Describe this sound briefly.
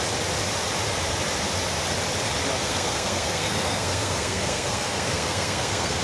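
Waterfall pouring steadily: an even rush of falling water.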